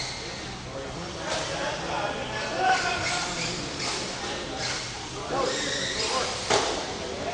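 Radio-controlled cars running on an indoor off-road track: electric motor whine and tyre noise that come and go as the cars pass, over a murmur of voices in a large hall.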